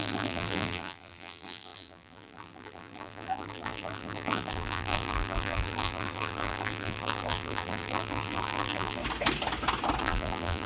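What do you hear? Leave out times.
Tractor's diesel engine running with a steady, rhythmic clatter while the tractor drives along.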